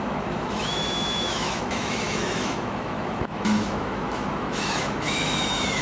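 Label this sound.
cordless drill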